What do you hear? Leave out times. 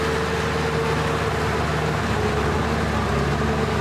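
Kubota tractor's diesel engine running steadily as it drags a harrow through a flooded rice paddy, a constant droning hum.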